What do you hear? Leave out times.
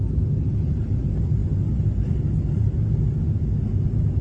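Steady low rumble of engine and airflow noise inside a jet airliner's passenger cabin as it descends on approach to landing, with a faint steady tone above it.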